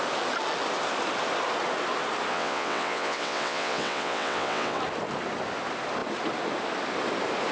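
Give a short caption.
Surf breaking and washing up a sandy beach, a steady rushing noise with wind buffeting the microphone.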